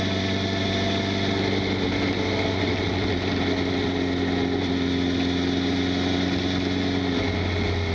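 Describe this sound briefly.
Honda CB1000SF's inline-four engine running at steady revs.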